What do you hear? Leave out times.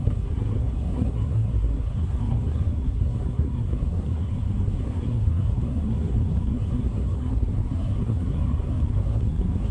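Cabin noise of an N700-series Shinkansen running at high speed.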